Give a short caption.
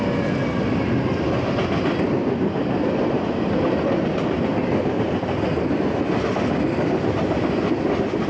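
Diesel freight train approaching and passing.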